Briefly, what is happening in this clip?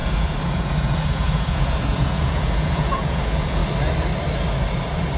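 Steady low rumble of a glider in flight, heard inside the closed cockpit.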